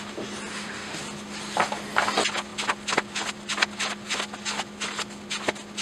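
Pages of an old paperback booklet being leafed through by hand: faint, quick paper flicks and rustles, several a second, starting about two seconds in.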